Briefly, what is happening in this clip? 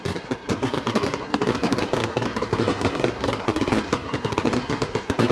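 Fireworks display.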